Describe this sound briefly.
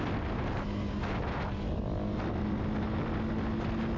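Italika RT200 200 cc single-cylinder motorcycle engine running hard on a top-speed run, with heavy wind buffeting the microphone.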